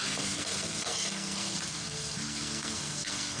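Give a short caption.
Metal ladle stirring liquid in a wok where chicken stock, rice wine and garlic slices are simmering and sizzling, with a steady hiss.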